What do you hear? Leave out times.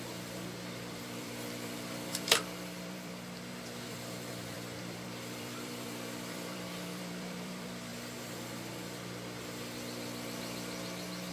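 Industrial sewing machine running: a steady motor hum that swells and eases as it stitches through fabric in short runs.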